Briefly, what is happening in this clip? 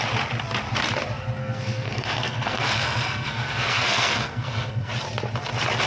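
Crispy fried shallots crackling and rustling as they are handled and poured into a plastic tub.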